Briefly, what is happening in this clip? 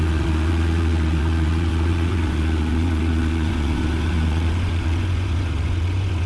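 Single-engine light aircraft's piston engine and propeller running at takeoff power through the takeoff roll and liftoff, a steady low drone with a rush of noise over it.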